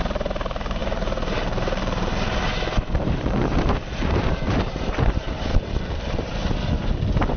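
Eurocopter EC130 helicopter lifting off: its engine and rotor run at high power with a steady whine. From about two and a half seconds in, gusty low rumbling of rotor wash buffets the microphone as it climbs away.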